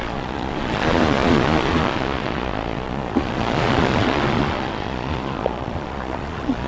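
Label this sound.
ocean waves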